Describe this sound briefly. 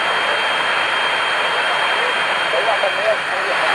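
Eton G6 Aviator portable shortwave receiver tuned to an SSB channel on 8310 kHz, its speaker giving a steady rush of band noise with a constant high-pitched whistle over it, between transmissions.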